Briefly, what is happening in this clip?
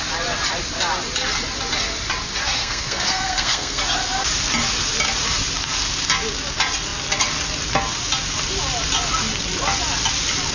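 Oyster omelette frying on a wide, flat pan: a steady sizzle, with two metal spatulas scraping and clacking on the pan as the egg and oysters are turned, and a few sharper clacks along the way.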